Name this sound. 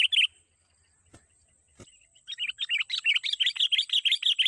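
bulbul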